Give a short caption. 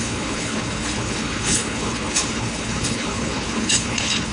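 A metal fork and a corn cob clicking and knocking against a plate, a few short clinks spread out.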